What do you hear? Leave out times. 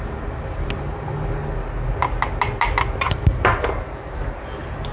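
Glass bottle and glass beaker knocking and clinking against a hard countertop as they are handled and set down, in three clusters of short sharp knocks.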